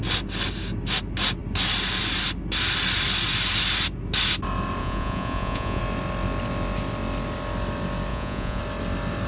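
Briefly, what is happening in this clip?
Compressed-air blow gun blasting air through a fuel line fitting by the fuel filters on a 1977 International Harvester 574 diesel.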